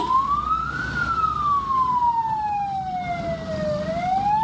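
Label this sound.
ambulance siren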